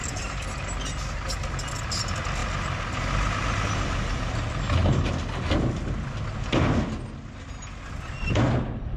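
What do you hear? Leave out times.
Engine of earth-moving machinery running steadily.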